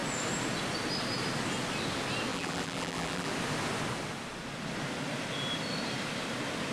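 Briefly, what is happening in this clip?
Steady rush of mountain water, with small birds chirping above it now and then.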